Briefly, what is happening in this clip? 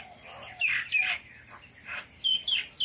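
Red-vented bulbuls calling, in quick bursts of short chirps.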